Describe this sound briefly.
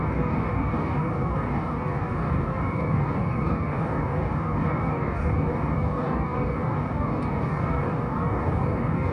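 Steady cabin noise of an Airbus A319 in flight, heard from a window seat beside the wing: the drone of its CFM56 jet engines and rushing airflow, with a thin, steady high whine over a low hum.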